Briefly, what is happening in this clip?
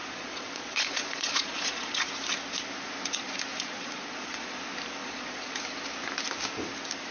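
Light, irregular clicks and taps of fingers handling small paper sleeves and miniature pieces on a cardboard board.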